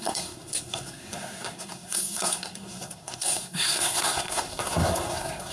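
A cardboard box being opened by hand and a circuit board slid out of it: scattered clicks and taps, with a brief rustle of packaging about four seconds in.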